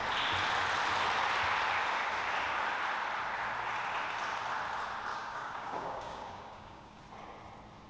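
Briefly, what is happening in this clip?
Audience applauding in a large hall.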